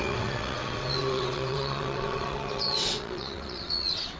Adderley Terrace, Ravensbourne, Dunedin
Bellbirds at 22